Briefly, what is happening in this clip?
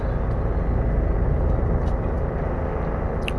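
Steady low rumble of distant city noise at night: traffic mixed with the drone of helicopters overhead.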